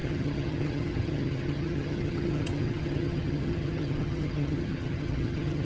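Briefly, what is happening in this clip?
Airliner cabin noise during the landing approach: the steady low rumble of engines and airflow with a constant hum running through it.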